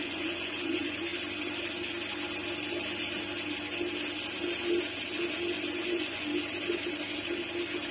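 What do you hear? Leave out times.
High-speed spindle with a small end mill milling an engraved pattern into a motorcycle's aluminium rear brake drum cover: a steady machine whine and hiss with a cutting buzz that wavers in strength as the bit moves through the metal.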